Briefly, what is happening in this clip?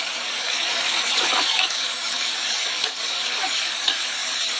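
Three-cup chicken wings sizzling and bubbling in their sauce in a frying pan over high heat, with scattered pops and crackles: the sauce is being reduced.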